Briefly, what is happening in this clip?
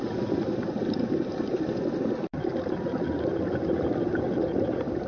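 Underwater sound picked up through a camera housing: a scuba diver's breathing.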